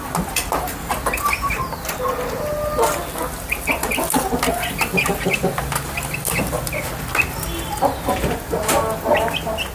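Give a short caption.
Young chickens clucking softly as they feed, over many short clicks and taps.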